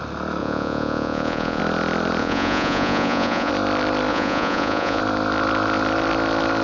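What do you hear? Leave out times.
Yamaha YZ250F four-stroke single-cylinder motocross engine under way, its note climbing and stepping down again as the throttle opens and the gears change.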